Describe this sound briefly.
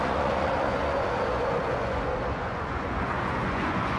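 Jet engine noise of a Boeing 787-9 on landing approach with gear down: a loud, steady rush with faint tones that drift slowly up and down in pitch.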